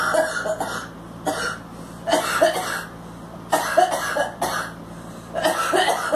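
A woman's smoker's coughing fit: harsh, raspy coughs and throat clearing coming in about six bouts, each lasting up to about a second, with short pauses between them.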